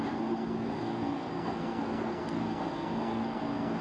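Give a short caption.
R46 New York City subway train pulling out of the station.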